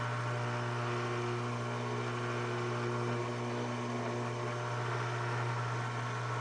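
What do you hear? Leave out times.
A few light clicks and taps of small metal tooling being handled.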